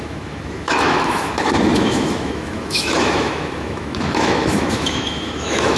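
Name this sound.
tennis ball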